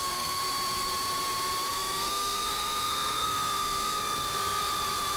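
FPV quadcopter's electric motors and propellers whining at a near-steady pitch over a loud, constant hiss of propeller wash and wind. The pitch dips slightly at the start and rises a little about two seconds in, as the throttle changes.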